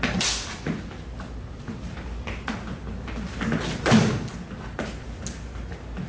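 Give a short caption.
LED lightsaber blades striking each other during a sparring bout: light knocks throughout.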